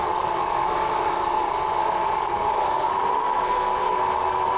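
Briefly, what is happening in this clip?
Kintetsu 1000 series electric train standing at a station: its onboard electrical equipment gives a steady hum of several held tones, heard from inside the car, with slight shifts in pitch now and then.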